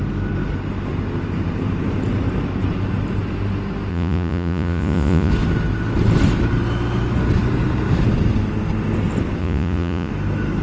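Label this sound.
motorcycle engine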